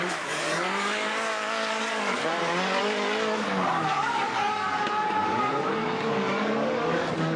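Drift car's engine revving hard, its pitch climbing and dropping again and again as the throttle is worked through the slide, with the tyres squealing as the car skids sideways.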